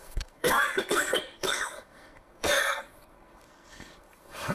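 A woman coughing: several coughs in a quick run in the first two seconds, then one more cough a second later and a faint one near the end.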